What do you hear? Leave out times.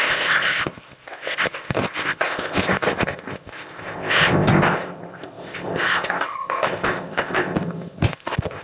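Irregular knocks, thuds and rustling from handling a wooden pen door with a metal latch, mixed with phone-handling noise.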